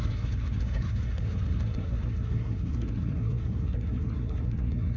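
Engine of an old Ford F-350 bumpside truck idling steadily with a low, even rumble. It is a long-dormant engine, just brought back to running after sitting for over thirty years.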